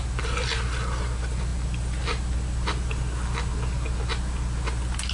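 A person chewing food with the mouth closed: a few faint, soft mouth clicks, spread unevenly across the pause, over a steady low hum.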